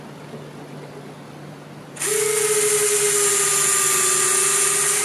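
A radio-controlled Spitfire model's retractable landing gear folding up while its canopy slides shut, driven by small motors. The steady mechanical whine starts about two seconds in and runs for about three and a half seconds, its pitch dipping slightly near the end.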